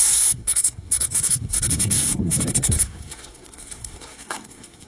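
Aerosol brake cleaner sprayed in a run of short hissing bursts into a motorcycle carburettor's float bowl over the first three seconds, to wash out the gummed-up fuel deposits. It goes quieter after that, with a faint click near the end.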